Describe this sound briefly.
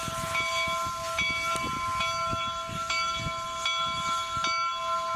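Replica Union Pacific No. 119 steam locomotive's bell rung over and over in a steady rhythm.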